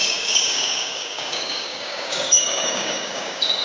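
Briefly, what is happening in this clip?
Rubber-soled court shoes squeaking on a wooden sports-hall floor as handball players cut and stop, in short high squeals that come in clusters. Among them are several sharp thuds of the handball and footfalls.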